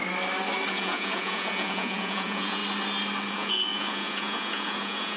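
Electric countertop blender running steadily, blending a shake in its jar, with a steady whirring hum.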